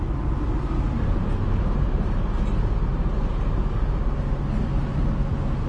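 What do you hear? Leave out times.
Sailboat's inboard diesel engine running steadily while motoring, a continuous low rumble.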